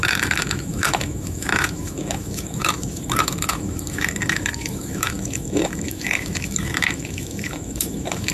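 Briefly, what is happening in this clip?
Close-up crunching as a person bites and chews hard white sticks.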